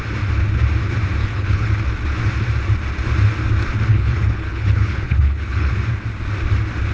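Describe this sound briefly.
Wind rushing over a motorcycle helmet camera's microphone while riding, with the motorcycle running underneath.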